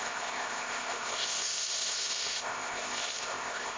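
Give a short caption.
A long-handled turning chisel cutting a spinning wooden blank on a wood lathe: a steady, rough scraping and rasping of the tool shearing off shavings as it is worked along the piece.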